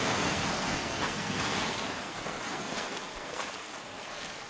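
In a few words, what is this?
water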